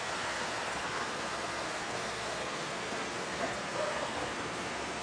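Fountain water rushing and splashing steadily.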